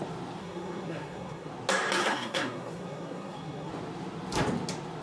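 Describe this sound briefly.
A few knocks and clatters of objects being handled.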